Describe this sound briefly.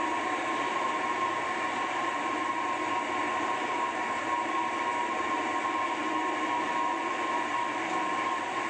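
Soybean grinder of a small automatic soymilk machine running as soaked soybeans are fed in with water.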